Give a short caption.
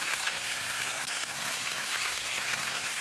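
Chicken pieces frying in hot oil in a metal wok.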